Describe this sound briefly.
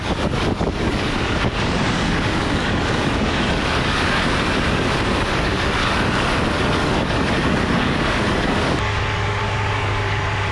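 1987 Suzuki GSX-R1100's inline-four engine running under heavy wind noise on the microphone while riding.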